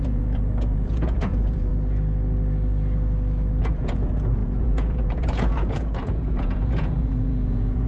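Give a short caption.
Excavator's diesel engine running steadily under hydraulic load, with scattered knocks and scrapes from the bucket and arm as it works.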